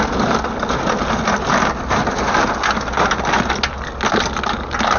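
Lumps of crushed coal clattering and clinking against each other and against a steel bucket as hands dig into the pile and scoop up a handful, a dense, irregular rattle of small knocks.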